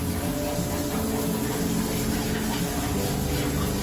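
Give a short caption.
Handheld bidet sprayer hosing water through an air conditioner's mesh dust filter, the water splashing into a toilet bowl: a steady rush of spray.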